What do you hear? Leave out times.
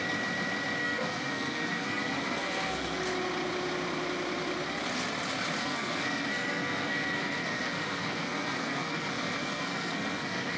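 Crane truck's engine running steadily with a constant high whine from the crane's hydraulics.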